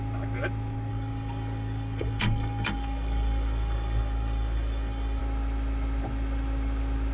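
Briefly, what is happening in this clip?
Bobcat T66 compact track loader's diesel engine running at working throttle.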